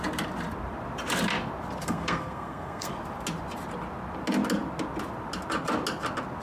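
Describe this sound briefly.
Irregular metallic clicks, clanks and rattles of hand tools working on a microwave oven's sheet-metal casing and internal parts while its screws are taken out.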